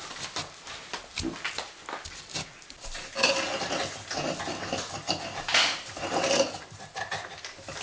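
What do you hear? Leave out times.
Wooden pestles grinding boiled mugwort in ceramic suribachi mortars, with irregular scraping and knocking strokes.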